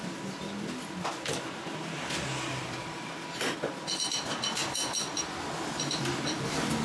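Stainless steel tube and plate pieces knocking and clinking as they are handled and set down on a workbench. A sharp knock comes about three and a half seconds in, then a quick run of small ringing clinks, with a few more near the end, over a faint steady hum.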